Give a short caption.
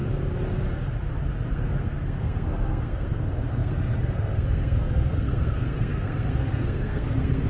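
Street traffic with motorbikes running past, a steady low rumble throughout.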